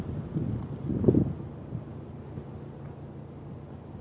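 Wind buffeting the microphone with rustling handling noise, and a single thump about a second in. After that it settles to a quieter, steady low rumble.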